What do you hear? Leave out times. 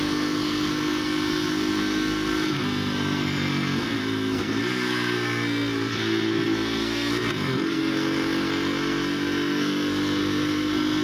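2016 KTM Duke 390's single-cylinder engine running hard through a catalyst-delete exhaust, heard onboard while riding. The engine note holds fairly steady, drifting slowly in pitch, and dips and picks up again several times as speed changes.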